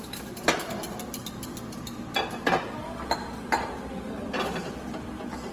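Dishes clattering in a wooden kitchen drawer as they are rummaged through and lifted out: about seven sharp clinks and knocks at uneven intervals, the loudest about half a second in.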